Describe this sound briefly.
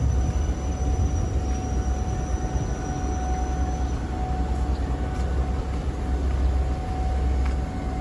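Electric air blower running steadily to keep the inflatable tent up: a constant low rumble with a thin steady whine over it.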